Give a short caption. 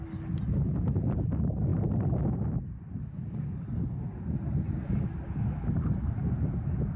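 Wind buffeting the microphone outdoors.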